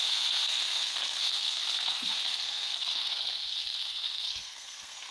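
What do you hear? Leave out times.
Fish frying in hot oil in a wok.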